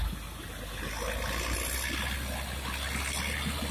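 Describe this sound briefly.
Caterpillar motor grader's diesel engine running as a steady low hum.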